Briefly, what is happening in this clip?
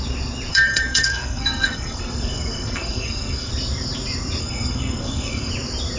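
Countryside insects buzzing steadily at a high pitch.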